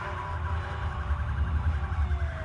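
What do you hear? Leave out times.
Emergency sirens wailing over a deep, steady rumble.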